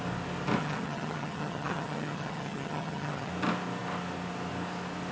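Steady low electrical hum of room tone, with three faint short taps spread through it.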